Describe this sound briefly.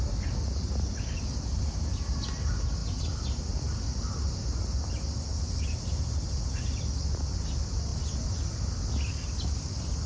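A steady, high-pitched chorus of insects in the trees, over a low steady rumble, with a few faint short chirps here and there.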